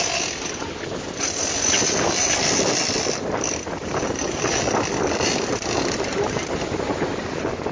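Charter boat under way, its motor running with water rushing along the hull and wind buffeting the microphone, a steady noisy rush without clear breaks.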